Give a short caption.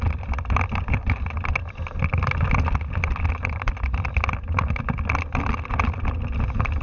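Mountain bike riding fast over rocky singletrack: a steady clatter and rattle of the frame and parts over the rough ground, with heavy wind rumble on the handlebar-mounted camera's microphone.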